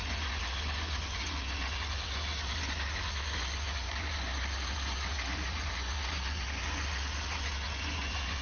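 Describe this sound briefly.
Corded electric drill fitted with a paddle mixer running steadily, churning wet lightweight aerated concrete mix in a plastic bucket. The motor gives a constant whine with a slightly wavering high tone.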